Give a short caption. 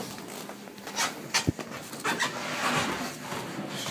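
A few irregular soft knocks and rustling from a handheld phone camera being carried while walking.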